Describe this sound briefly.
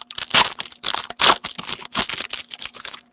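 A hockey card pack's wrapper being torn open and crinkled by hand.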